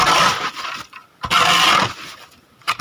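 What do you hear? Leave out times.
Snow being scraped and shovelled off a concrete roof.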